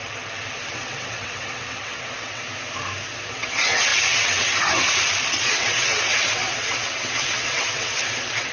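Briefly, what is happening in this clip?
Coriander-leaf and green-chilli paste sizzling in hot oil in a metal karahi.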